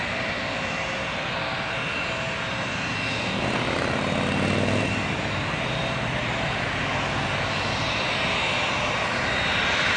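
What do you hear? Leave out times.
Airbus A330-300's Rolls-Royce Trent 700 turbofan engines at approach power, a steady jet noise with a high whine, growing louder as the airliner comes closer on final.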